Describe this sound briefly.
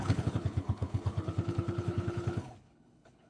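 Electric sewing machine stitching through batting and fabric.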